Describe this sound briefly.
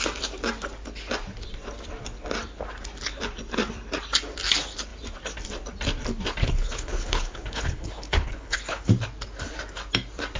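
Close-miked eating sounds: a person chewing a mouthful of rice and curry, with many short wet smacks and clicks from the mouth, along with fingers squishing and mixing rice and dal on a plate.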